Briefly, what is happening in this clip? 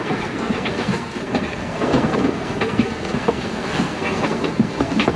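A bunch of keys inside a sailboat's cabin jingling and clinking irregularly as the boat rolls in the waves, with a steady wash of wind and water underneath.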